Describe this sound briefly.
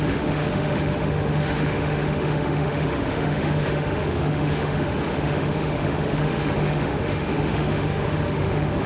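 Bucket-wheel excavator and belt-conveyor machinery running: a steady low rumble with a constant hum. It grows louder.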